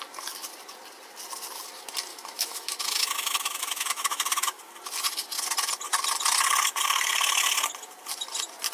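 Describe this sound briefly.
A knife sawing and scraping through a dried paper mâché shell, with rubbing and rustling of the stiff paper as the shell is handled.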